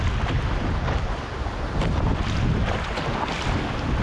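Strong wind buffeting the microphone in gusts, with water splashing and lapping around a canoe on choppy water and a few sharp knocks.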